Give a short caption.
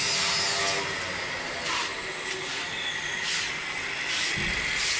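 A small electric motor running.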